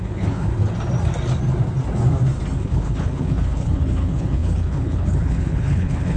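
A moving vehicle's engine and drivetrain giving a steady low rumble, with light knocks and rattles over it.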